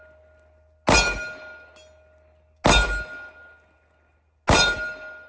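Three pistol shots from a Smith & Wesson Shield Plus, about two seconds apart, each followed by the ringing clang of a steel plate target, fading over about a second.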